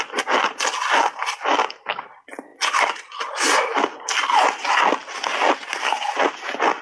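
Close-miked chewing of a mouthful of hard block ice: a quick, irregular run of loud crunches, about two to three a second.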